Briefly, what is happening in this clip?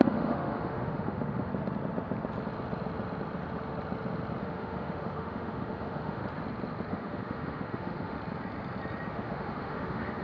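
Trial motorcycle engines running at low speed on a rough off-road descent.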